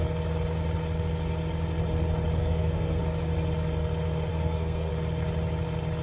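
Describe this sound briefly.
Flight Design CTSW light-sport aircraft's Rotax 912 ULS engine idling steadily on the ground, its propeller turning, with a few small swells in level.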